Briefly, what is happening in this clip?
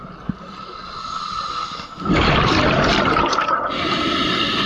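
Scuba diver breathing underwater through a regulator.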